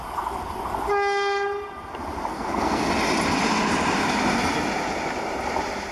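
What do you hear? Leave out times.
WAG-7 electric locomotive running light.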